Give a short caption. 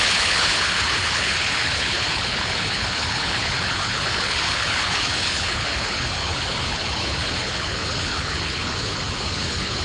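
Aerojet Rocketdyne RS-25 liquid-hydrogen/liquid-oxygen rocket engine firing steadily in a static hot-fire test: a continuous, even rush of noise with no breaks.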